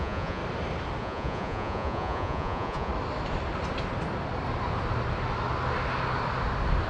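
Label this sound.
aircraft engine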